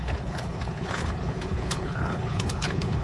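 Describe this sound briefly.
Parking-lot ambience: a steady low rumble of road traffic fading up, with scattered light clicks and knocks from handling a wheelchair beside a minivan.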